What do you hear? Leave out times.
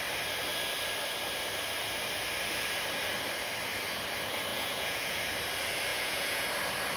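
Handheld hair dryer blowing steadily.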